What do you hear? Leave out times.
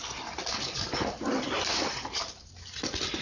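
Rustling and scraping of a nylon tactical vest as it is unfolded and handled.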